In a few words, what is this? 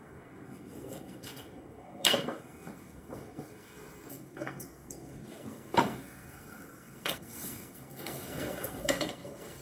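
knock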